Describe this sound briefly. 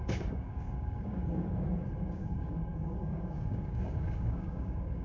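Copenhagen Metro train running underground, heard from inside the car: a steady low rumble with a constant whine of several tones.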